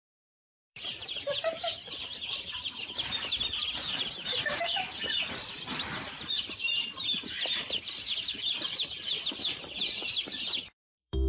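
A crowd of baby chicks peeping nonstop, many high, short peeps overlapping. It starts about a second in and stops shortly before the end.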